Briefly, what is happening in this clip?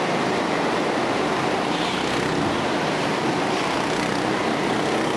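Go-kart engines running as several karts lap an indoor track, making a steady, loud, continuous din inside a large hall, with engine notes faintly rising and falling as karts pass.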